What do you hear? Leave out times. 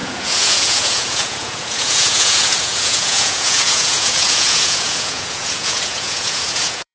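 Leafy green branches rustling as they are handled and laid over a bamboo trap.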